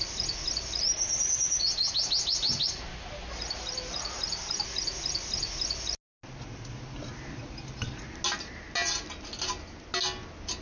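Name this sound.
bird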